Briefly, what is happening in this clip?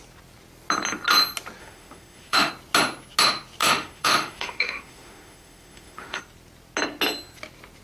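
Hand hammer striking a red-hot iron bar on an anvil in groups of quick blows separated by short pauses.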